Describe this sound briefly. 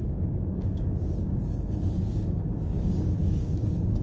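Steady low rumble of a car driving along a road, engine and tyre noise running evenly throughout.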